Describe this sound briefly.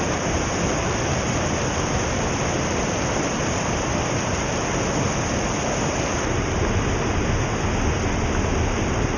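River rapids rushing over rocks, a steady loud rush of water.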